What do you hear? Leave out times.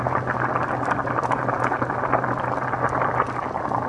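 A cauldron of liquid bubbling steadily, with a few sharper pops breaking through and a steady low hum beneath.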